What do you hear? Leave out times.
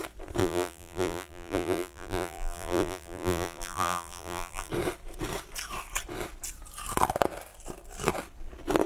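Close-up crunching and chewing of frozen white chunks coated in green powder: a steady run of crisp, icy crunches with a regular chewing rhythm.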